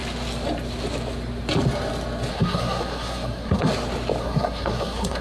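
Hands rustling fresh spinach and chopped vegetables into a large speckled enamel pot, with two louder knocks against the pot, about one and a half and three and a half seconds in.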